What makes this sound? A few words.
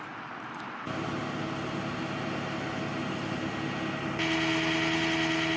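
vehicle engine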